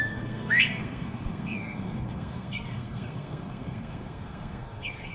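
Birds chirping: a string of short calls with quick pitch slides, the loudest a held note that sweeps sharply upward about half a second in, with more chirps around one and a half, two and a half and four and a half seconds in. A steady low background rumble runs underneath.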